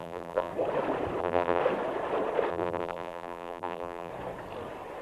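Water gurgling and sloshing with a busy, speckled bubbling, strongest in the first half and easing off toward the end.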